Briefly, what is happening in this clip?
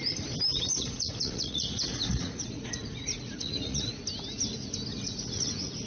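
Several small birds singing.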